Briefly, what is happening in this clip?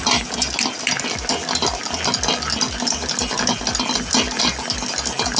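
Stand mixer running, its attachment turning flour-tortilla dough in a stainless-steel bowl: a steady motor hum with irregular knocks and clatter throughout. The dough is being mixed until it pulls away from the bowl.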